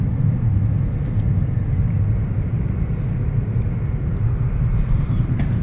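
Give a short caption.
Steady low rumble of wind buffeting the microphone.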